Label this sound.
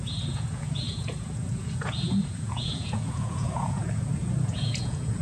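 animal call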